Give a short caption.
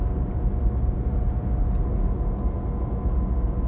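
Inside a Van Hool TX16 Alicron coach on a Scania K360EB4 chassis on the move: a steady low rumble of engine and road noise with faint, slowly drifting whining tones.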